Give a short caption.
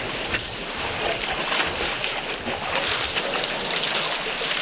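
Herd of African elephants drinking at a waterhole: water sloshing and splashing from their trunks.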